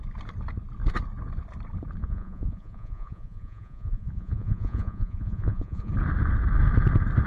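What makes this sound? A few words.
waves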